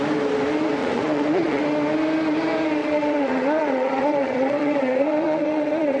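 Mercury 50 hp outboard motors on racing hydroplanes running flat out at high revs, their pitch wavering up and down as the boats bounce through the rapids, over the rush of whitewater.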